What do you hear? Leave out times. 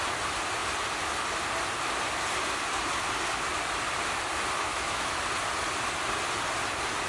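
A steady, even hiss with no distinct events: constant background noise such as a fan or the recording's own noise floor.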